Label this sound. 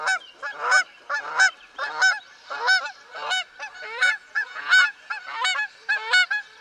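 goose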